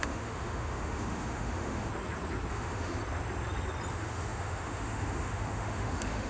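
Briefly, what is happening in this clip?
Insects droning steadily, a thin high-pitched whine over a low rumble of wind.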